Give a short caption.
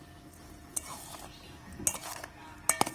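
Minced pork larb being stirred in a metal bowl: a utensil clinks and scrapes against the bowl several times.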